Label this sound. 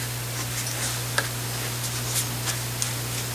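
clicks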